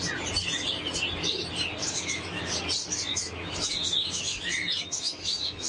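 Many small caged birds chirping at once, a dense and continuous chorus of short high-pitched chirps.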